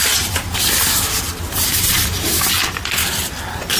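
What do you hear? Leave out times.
Plastic bottle and cap handled on a tabletop.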